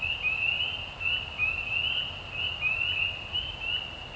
After almost a week of temperatures in the upper 50s/lower 60s, the temperature dropped and these Pseudacris crucifer chorus frogs became a little subdued by 12am on a Saturday night. For many years, this marsh has been one of several local sites for the state's annual frog and toad survey. From 1882-1902, this site bordered the roadbed for the Bear Lake & Eastern Railroad. Stereo mics (Audio-Technica, AT-822 & Aiwa CM-TS22), recorded via Sony MDs (MZ-NF810 & MZ-R700, pre-amps) and Tascam DR-60DmkII.
24 April 2016, 00:01